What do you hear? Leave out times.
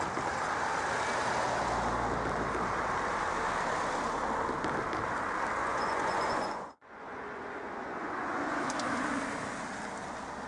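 Cars driving past and over a level crossing, tyre and engine noise swelling and fading as each one passes.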